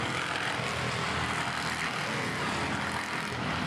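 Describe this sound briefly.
Street stock race cars running at speed around an oval track, their engines blending into a loud, steady din with no letup.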